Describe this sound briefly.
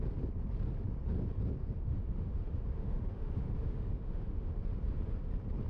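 Steady low wind rumble buffeting the microphone of a 2019 Kymco Xciting S 400 maxi-scooter cruising at highway speed, around 88 km/h, mixed with road and engine noise.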